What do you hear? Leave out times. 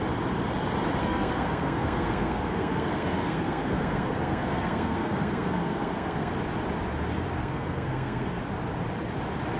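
Steady rushing roar of ocean surf breaking along the beach, a constant wash of noise with no distinct events.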